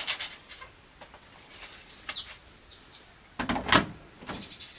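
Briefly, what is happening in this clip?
A hand screwdriver driving screws through a plastic wall basket into wooden slats: scattered knocks and rattles of plastic against wood.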